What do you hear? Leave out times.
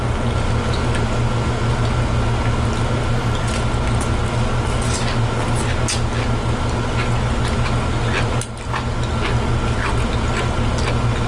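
Close-up eating sounds: chewing and slurping of zucchini noodles, with many short scattered clicks and crinkles, over a steady low hum.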